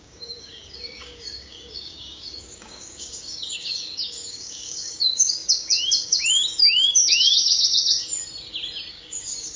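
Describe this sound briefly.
Woodland songbirds singing, several at once, in phrases of quick repeated notes and fast high trills that come and go.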